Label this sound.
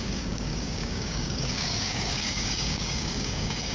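frying pan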